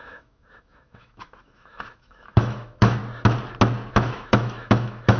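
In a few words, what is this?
mallet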